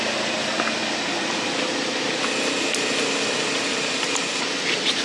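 Steady background noise with a faint steady hum, broken by a few brief sharp clicks.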